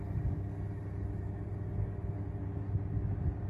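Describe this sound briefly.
A c2c Class 387 Electrostar electric multiple unit pulling away and accelerating.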